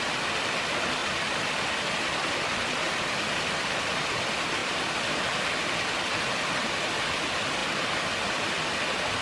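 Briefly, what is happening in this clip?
Small waterfall pouring in two streams over a rock ledge into a pool.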